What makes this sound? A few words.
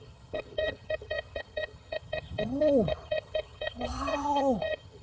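metal detector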